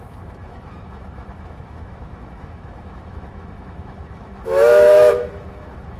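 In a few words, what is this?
steam whistle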